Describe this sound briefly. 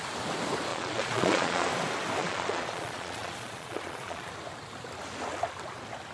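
Ocean surf: waves washing in and drawing back.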